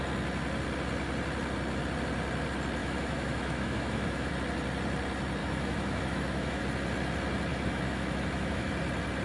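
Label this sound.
engine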